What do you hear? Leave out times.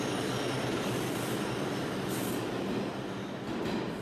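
New York City subway train running past the platform.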